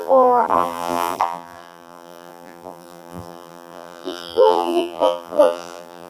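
A girl's voice making short wordless sounds in two clusters, early on and again about four and a half seconds in, with a sharp click about one and a half seconds in.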